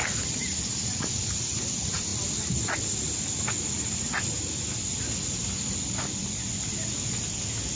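A steady, high-pitched chorus of insects, broken by a few scattered sharp clicks.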